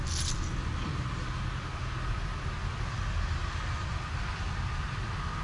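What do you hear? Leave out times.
Steady low outdoor rumble of background noise.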